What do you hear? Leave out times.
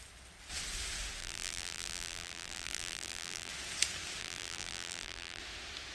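Leafy conifer branches being dragged over leaf litter and thrown onto a pile of sticks.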